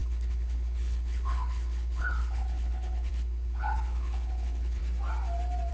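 Four short animal calls, each falling in pitch, over a steady low hum.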